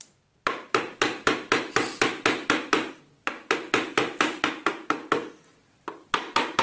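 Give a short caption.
Mallet striking the handle of a wooden-handled chisel, chopping the waste out of a joint in a wooden frame a little deeper.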